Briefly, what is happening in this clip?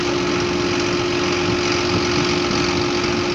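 Machinery of a crane working a clamshell grab bucket, running steadily with a constant hum.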